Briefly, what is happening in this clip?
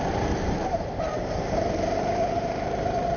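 Go-kart's small engine running under throttle, heard from on board the kart, its pitch rising and falling as it is driven round the track.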